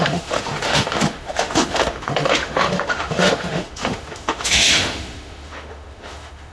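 Young animals scuffling against a person's clothing: a quick run of short rustles and knocks, with a louder hissing rush about four and a half seconds in, then fading away.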